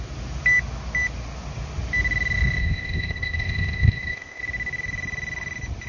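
Handheld metal-detecting pinpointer sounding off while probed into mulch: two short high beeps, then a steady continuous tone from about one and a half seconds in, the signal that its tip is right on a buried metal target.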